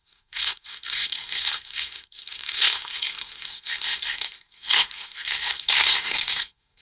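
Plastic trading-card pack wrapper crinkling and tearing open by hand, in two long stretches of loud rustling, about half a second in and again about four and a half seconds in, with a short crinkle near the end.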